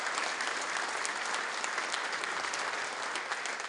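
Audience applauding steadily, a dense patter of many hands clapping that begins to ease near the end.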